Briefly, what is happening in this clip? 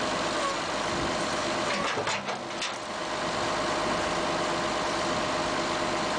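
A 1986 Case 680K backhoe's diesel engine idling steadily.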